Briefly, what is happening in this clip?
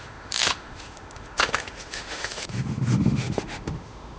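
Campfire crackling: burning wood snapping and popping in sharp irregular cracks, with a quick run of pops later on.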